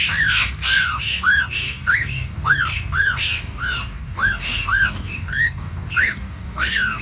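A bird squawking over and over, about two calls a second, each a short note that rises and falls.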